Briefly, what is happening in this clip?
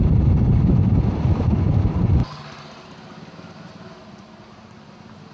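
Loud low rumble with wind buffeting the microphone, like filming from a moving vehicle.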